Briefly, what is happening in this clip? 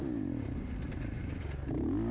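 Dirt bike engine heard from the rider's helmet camera, revving up and falling back again and again as the bike accelerates and rolls off along a sandy track.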